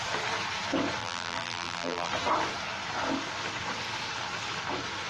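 Almond halwa (ground almonds cooked in ghee, milk and sugar) sizzling in a nonstick pan as it is stirred with a silicone spatula: a steady frying hiss with a few soft scrapes and knocks of the spatula against the pan. The mixture is thick and nearly done.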